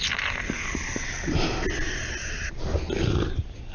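A loud, rasping, growling roar, one long one of over two seconds and a shorter one near the end.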